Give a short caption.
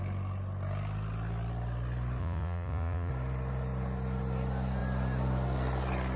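Swaraj 744 XT tractor's diesel engine running hard under load as the tractor spins in a tight circle in loose sand.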